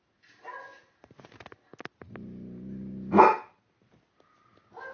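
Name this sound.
dog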